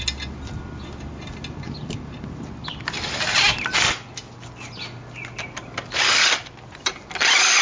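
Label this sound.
wrench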